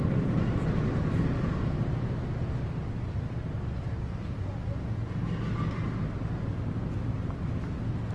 ship enters boat lift
the city, the country & me: september 5, 2010